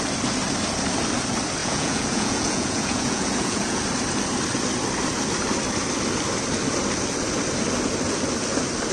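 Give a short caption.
Small mountain waterfall and stream splashing over rocks.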